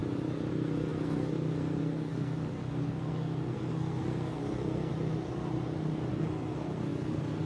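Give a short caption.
Steady low engine hum with a faint background haze.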